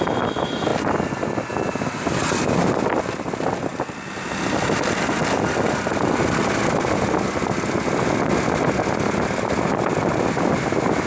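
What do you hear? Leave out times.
Road noise of a moving two-wheeler.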